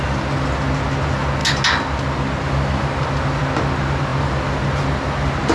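Sharp metal clinks of a wrench and bolts against the steel uprights and crossbar of a power rack being bolted together: two in quick succession about one and a half seconds in, and one more near the end, over a steady low hum.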